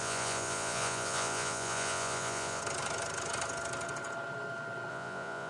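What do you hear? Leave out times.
Milling machine spindle running with a steady whine while an end mill cuts a flat on a steel bolt's square head, the cut adding a hiss.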